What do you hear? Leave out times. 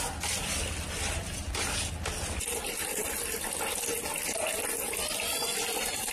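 Wet handling noise with scattered sharp clicks as cut eel pieces are turned over in a pot.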